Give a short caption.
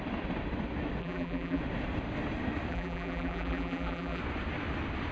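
Canadian Pacific freight train's hopper and tank cars rolling past: a loud, steady rumble and clatter of steel wheels on the rails.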